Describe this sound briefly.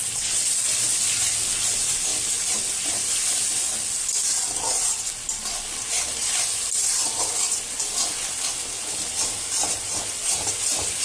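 A spice paste of ginger, cumin, chilli and turmeric sizzling in oil in a metal kadai, with a splash of water just added. A spatula stirs and scrapes it against the pan in many quick strokes; the masala is being fried down until the oil separates.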